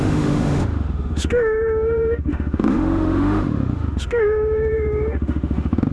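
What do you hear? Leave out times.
Husqvarna 701's big single-cylinder four-stroke engine running under way on a trail, its pitch climbing through the gears several times and holding steady between shifts.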